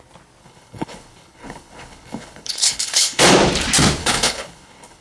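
Gunshots in a short volley. The first few seconds are quiet apart from faint knocks. Just under three seconds in, a string of sharp shots starts; the loudest comes about halfway and rings on for about a second, with several more shots through it.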